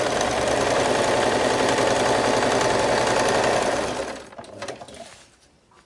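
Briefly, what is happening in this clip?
Domestic electric sewing machine stitching stretched elastic onto fabric.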